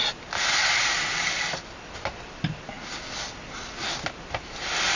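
A person breathing out through the nose twice, a few seconds apart, with a few light taps and clicks in between.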